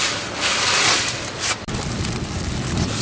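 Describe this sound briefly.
Wood fire burning in an earthen clay stove, with several bursts of hissing, crackling noise.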